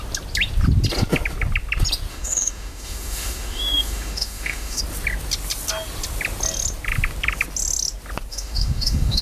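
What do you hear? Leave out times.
Thrush nightingale and marsh warbler singing from scrub: many quick, varied high notes, whistles and short rattling trills throughout. Wind rumbles on the microphone underneath.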